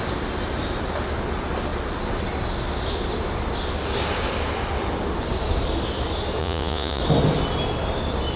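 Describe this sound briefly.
Steady background noise on an open rail platform with no train present, with a few faint high chirps.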